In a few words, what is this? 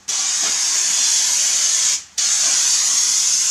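spray can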